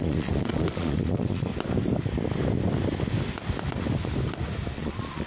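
Wind rumbling on the microphone, with a few sharp cracks from distant fireworks bursting, the clearest about one and a half seconds in.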